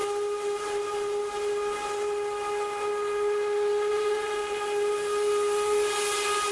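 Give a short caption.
Steam whistle of LMS Royal Scot class locomotive 46100, sounded in one long continuous blast at a steady pitch as a warning at a level crossing whose lights have failed.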